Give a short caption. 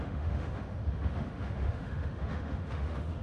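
Vintage passenger coaches, a baggage car and a caboose rolling across a steel girder bridge: a steady low rumble with the wheels clicking and knocking irregularly over the rail joints.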